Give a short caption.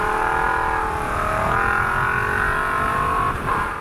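Motorcycle engine pulling through a ride on winding road, heard from a helmet camera: revs repeatedly rise and fall as it accelerates out of corners and shifts.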